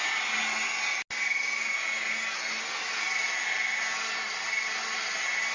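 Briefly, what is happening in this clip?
Electric rotary car polisher running steadily with its foam pad buffing car paint on a front fender, a constant motor whine with a low hum beneath.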